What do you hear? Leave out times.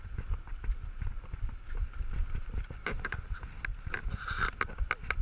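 Mountain bike ridden over paths and grass, heard from a camera mounted on the rider.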